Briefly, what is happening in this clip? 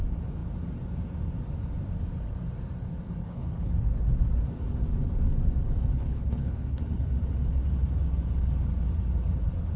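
Car engine and tyre rumble heard from inside the cabin while driving slowly on a ploughed road.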